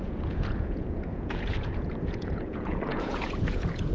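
Wind buffeting the microphone with a steady low rumble, over water splashing and sloshing around feet wading through shallow reef water; the splashes come thicker from about three seconds in.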